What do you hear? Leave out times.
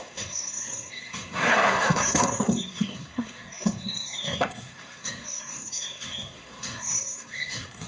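A cast-iron belt and disc sander, switched off, is handled and tipped over on a wooden bench, giving irregular knocks and clunks of the metal housing.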